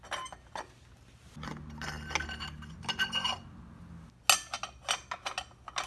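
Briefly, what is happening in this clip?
Steel and friction clutch plates of a Harley-Davidson Shovelhead clutch being slid one after another onto the clutch hub, making a series of light metallic clicks and clinks that come in small clusters.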